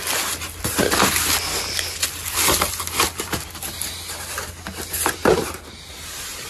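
Plastic wrap crinkling and a cardboard shipping box rustling as a plastic-wrapped axe is pulled out of the box, in irregular rustles, with one sharp knock about five seconds in.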